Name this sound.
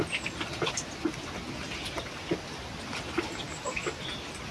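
clicks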